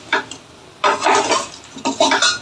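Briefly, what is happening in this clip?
Wooden spatula tapping and scraping against a metal kadhai while cooked raw papaya pieces are stirred.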